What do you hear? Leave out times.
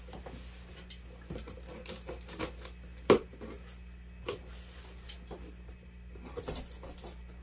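A knife slitting packing tape along a cardboard box: scattered scrapes and rustles of blade, tape and cardboard, with sharp clicks.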